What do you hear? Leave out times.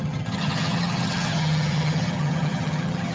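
Ford mega mud truck's 388 stroker V8 running as the truck drives.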